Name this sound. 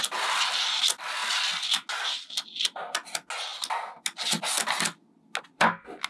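magnet balls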